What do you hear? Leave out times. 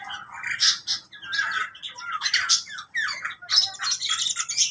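Many caged birds of mixed species in an aviary chirping and calling at once, a dense chatter of overlapping high chirps and calls.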